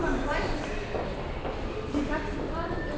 Düsseldorf, HBF, Gleis Nebenzugang - düsseldorf, hbf, gleis nebenzugang
At the main station.
soundmap nrw: social ambiences/ listen to the people - in & outdoor nearfield recordings